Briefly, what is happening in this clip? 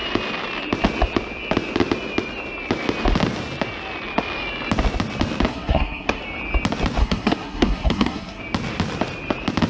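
Fireworks display: aerial shells bursting and crackling in rapid, uneven succession.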